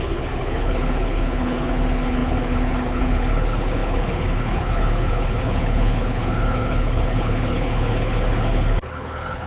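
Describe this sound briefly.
Kubota M4 tractor's diesel engine running steadily, heard from inside the cab.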